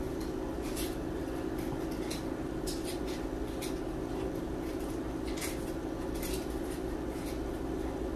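Scissors snipping paper in short, irregular cuts, over a steady low background hum.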